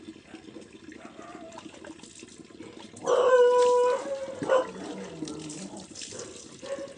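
Water poured from a plastic mug splashing over a puppy being bathed, with the puppy giving one loud, steady-pitched howl about three seconds in, lasting about a second.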